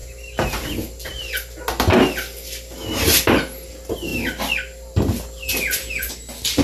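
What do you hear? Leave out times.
Chickens calling over and over in short, high, falling notes. Several sharp knocks and clatters come from cooking pots being set down on a table.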